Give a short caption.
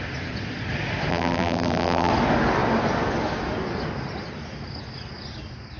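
Birds chirping over a steady high-pitched insect drone.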